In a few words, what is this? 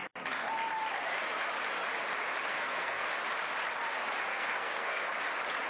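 applause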